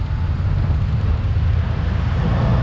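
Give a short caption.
1991 Kawasaki Voyager touring motorcycle's inline-four engine running steadily at low speed, heard from the rider's seat with road noise, as the bike rolls through traffic and into a parking lot.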